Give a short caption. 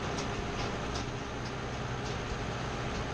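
Kubota tractor's engine running steadily while towing a wheel hay rake.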